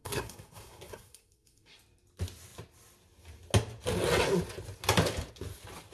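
Cardboard shipping box being opened by hand: rustling and tearing of the cardboard flaps, with irregular knocks and thumps against the box, the loudest about three and a half seconds in, followed by a spell of dense rustling.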